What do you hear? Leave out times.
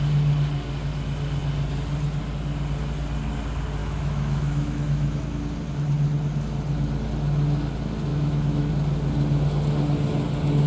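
Ariens Ikon zero-turn riding mower running steadily with its blades engaged, cutting grass as it drives across the lawn and back.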